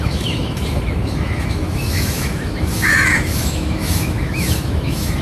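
A crow caws once, a single harsh call a little after two and a half seconds in, over faint scattered bird chirps and a steady low rumble.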